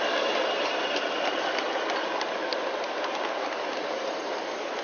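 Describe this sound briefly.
Steel wheels of a ride-on scale train's riding cars rolling along the track past the listener, with a few faint clicks from the rail joints. The sound fades slowly as the train moves away.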